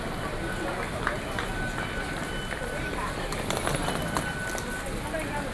Taipei Main Station, Taiwan - Platform
walking in the Platform, Zoom H4n+ Soundman OKM II
12 May 2013, 19:25